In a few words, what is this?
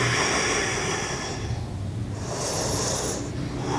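breathing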